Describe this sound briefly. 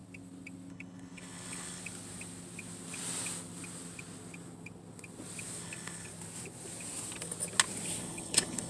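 Clicks, knocks and rustling of handling inside a car's cabin.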